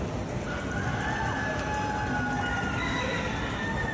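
Busy poultry hall: a steady din of crowd and fan noise, with drawn-out calls from the exhibited poultry over it, about a second in and again near the end.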